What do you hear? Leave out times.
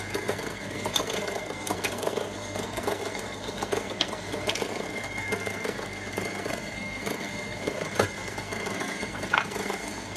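Benchtop drill press running steadily with a constant hum and a high whine, while its bit drills pilot holes into Tasmanian oak hardwood. A few short sharp clicks stand out over the running sound.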